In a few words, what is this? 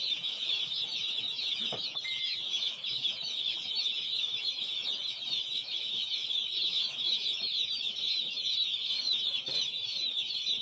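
chicks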